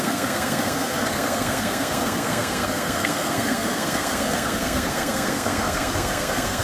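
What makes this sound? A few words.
stream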